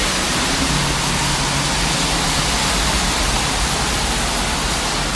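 Steady rushing noise, even across the range from low to high, with a low hum underneath.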